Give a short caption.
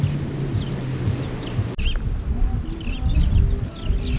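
Many birds chirping and calling in short, quick notes, over a low gusting rumble of wind on the microphone.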